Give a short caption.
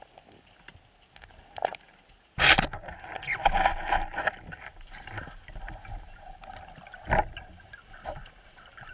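Underwater sound through a waterproof camera housing: a wash of water noise with irregular sharp knocks and thuds, about seven loud ones, as a spearfisher's hands and speargun handle a caught octopus.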